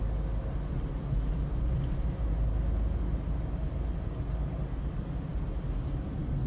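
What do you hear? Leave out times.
Steady low rumble of a car driving at road speed, with tyre and engine noise heard from inside the cabin.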